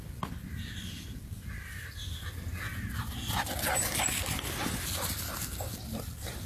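Dogs running and playing on grass, with faint dog whines and yelps. There is a single sharp click just under half a second in, and a louder rush of noise about three and a half seconds in as a dog dashes close by.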